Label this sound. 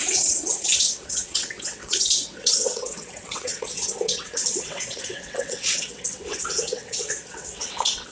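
tap water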